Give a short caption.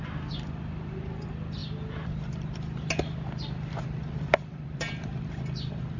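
Small birds chirping again and again in short, falling chirps over a steady low hum.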